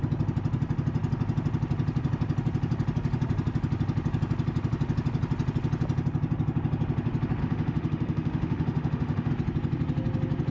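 Small engine of a wooden outrigger fishing boat running steadily at cruising speed, with a rapid, even pulse.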